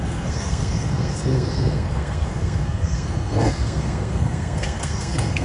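Outdoor forest ambience: a steady low rumble with faint high chirps of birds or insects, and one short pitched call about three and a half seconds in.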